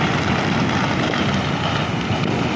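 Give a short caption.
Firecrackers going off in the distance.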